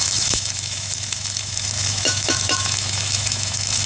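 Besan-coated roti frying in oil on a tawa: a steady sizzle, with a few sharp clicks, three of them in quick succession a little over two seconds in.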